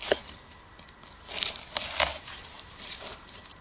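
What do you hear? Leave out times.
Knife cutting through a frozen pike, the blade crunching and crackling through the icy flesh and bone in three spells of short strokes.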